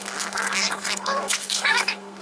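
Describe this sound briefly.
Knife blade cutting and prying open a clear plastic blister pack: crinkling and crackling plastic, with short squeaks of the blade scraping the plastic. A steady low hum runs underneath.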